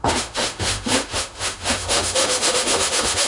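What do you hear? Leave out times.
Stiff-bristled hand brush scrubbing a plastic cat-litter scoop and the plastic litter tray in quick, rhythmic back-and-forth strokes.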